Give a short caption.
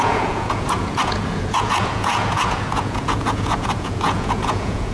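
Ink pen scratching across rough 300 lb Arches watercolour paper in quick, loose sketching strokes: an irregular run of short scratches in clusters, with brief pauses between.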